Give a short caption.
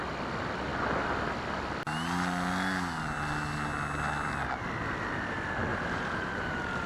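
Electric motor and propeller of an FPV Spanner RC plane whining over steady wind rush, heard from its onboard camera. The pitch follows the throttle.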